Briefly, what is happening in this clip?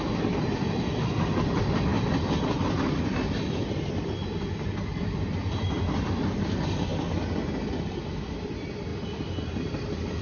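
CSX mixed freight train's cars rolling past close by: a loud, steady rumble of steel wheels on the rails.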